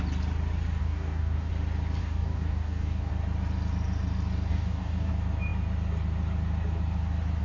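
Forklift engine running steadily with a deep, even drone as the truck manoeuvres with a load of glass on its mast.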